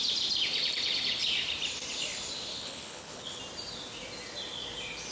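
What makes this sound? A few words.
songbird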